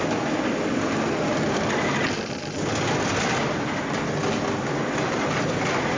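Wheeled metal stretcher trolley carrying a coffin rolling over a hard floor: a steady rolling rumble that dips briefly about two seconds in.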